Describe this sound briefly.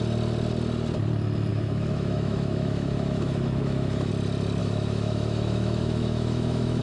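Four-stroke Honda Dax-style minibike engine running under way through an aftermarket OVER exhaust, its note rising and falling with the throttle.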